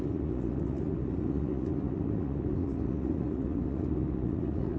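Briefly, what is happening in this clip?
Steady cabin noise of a jet airliner in cruise, heard from a window seat over the wing: a low engine and airflow rumble with a steady hum.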